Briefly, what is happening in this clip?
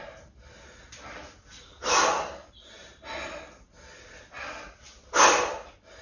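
A person breathing hard with exertion during a weights exercise, in a steady rhythm.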